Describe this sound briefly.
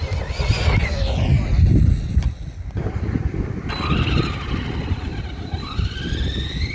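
Arrma Senton 3S RC short-course truck's brushless motor and drivetrain whining at high pitch, the pitch changing with the throttle.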